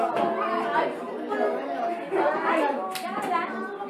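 Several people, children among them, talking over one another in a room; one sharp click about three seconds in.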